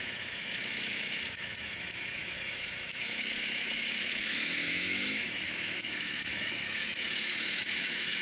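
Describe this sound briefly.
Enduro motorcycle engine running while riding a rough dirt track, revving up and down, under a steady rushing noise.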